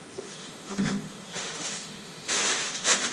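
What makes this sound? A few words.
footsteps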